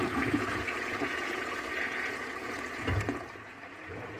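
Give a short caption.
Push-button toilet with a newly fitted flush valve flushing.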